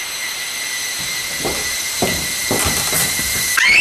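A faint steady high tone over room noise, then a few soft knocks about half a second apart. Near the end a loud, high-pitched scream breaks out suddenly.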